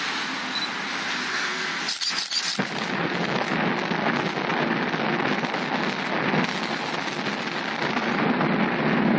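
Explosive demolition charges on a stadium roof canopy going off in the distance: a short salvo of quick crackling blasts about two seconds in, followed by a rolling rumble that swells toward the end.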